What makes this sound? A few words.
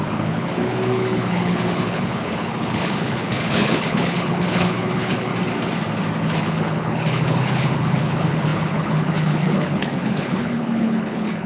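bus engine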